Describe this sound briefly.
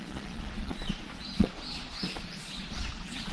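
Small birds chirping in quick runs of short, high notes, in two bouts, over a steady low hum.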